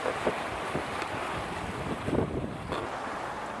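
Wind buffeting the microphone over the steady rush of the sea, on deck of a sailing yacht under way in a strong breeze.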